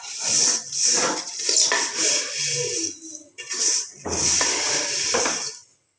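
Wooden spatula stirring handmade vermicelli in a large metal pot, scraping the pot and tossing the dry strands in about four long strokes with short pauses between them, as the vermicelli roasts in a little oil.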